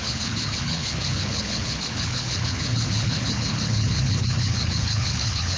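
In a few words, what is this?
cicada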